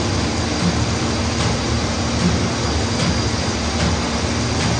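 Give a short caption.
Mobile crane's diesel engine running steadily under load while hoisting a heavy truck: a continuous low rumble with a faint steady hum.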